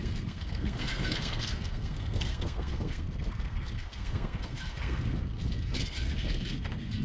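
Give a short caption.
Boat motor running steadily at trolling speed under a heavy low rumble of wind on the microphone, with bursts of hiss that come and go.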